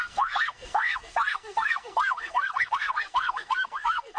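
A child yelping over and over, high cries each rising then falling in pitch, about three or four a second.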